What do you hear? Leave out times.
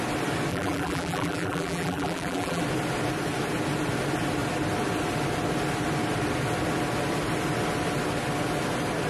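Lithium battery recycling line running: a loud, steady machinery noise with a low hum.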